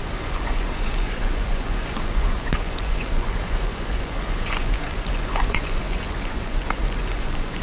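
Kayak being paddled: a steady wash of water from the paddle strokes and the moving hull, with two sharp knocks about three seconds apart, the second the loudest.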